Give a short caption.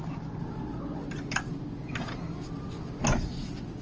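Scattered knocks and clicks of a wooden door and its latch being handled.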